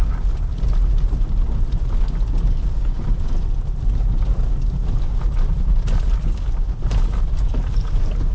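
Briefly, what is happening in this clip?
A car on the move, with a steady low rumble of road and engine noise and scattered knocks.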